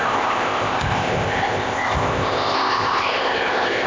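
Spectators' voices and chatter echoing in a school gym during a volleyball rally. A single sharp smack of the volleyball being hit comes about a second in, with a few duller thuds of the ball and players' feet on the hardwood.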